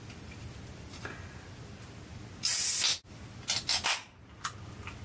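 Aluminium soda can being opened: a burst of fizzing hiss lasting about half a second, a little over two and a half seconds in, then a few sharp clicks of the pull-tab about a second later.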